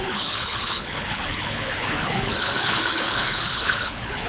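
IMB MB8024 automatic pocket-attaching sewing machine running its cycle: two abrupt bursts of hiss, a short one about half a second in and a longer one of about a second and a half near the end, over steady factory noise.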